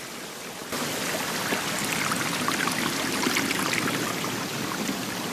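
Steady rushing water from a waterfall, an even hiss that gets louder about half a second in.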